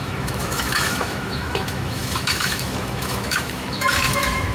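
Light clicks and scrapes of a small kitchen knife trimming and peeling green onions by hand, with a short ringing sound a little after four seconds in.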